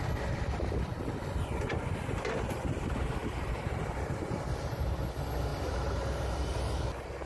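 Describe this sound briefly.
Kobelco SK200 hydraulic excavator's diesel engine running steadily under load while digging dirt.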